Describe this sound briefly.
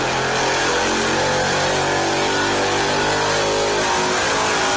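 Supercharged 4.8-litre LS V8 running on an engine dyno, loud and steady.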